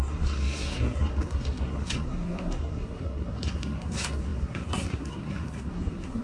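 A person biting into and chewing a slice of cheese pizza, with many small, irregular crunches from the crust.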